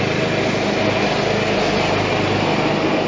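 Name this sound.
engine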